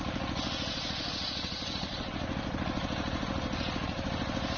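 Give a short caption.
A belt-driven circular saw runs steadily on its stationary engine. The big blade rips planks of waru (sea hibiscus) wood, and the cutting hiss rises over the engine several times as the wood is fed through.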